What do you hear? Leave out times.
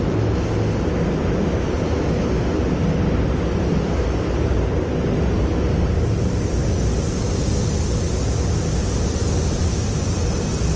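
Steady roar of a spray booth's ventilation.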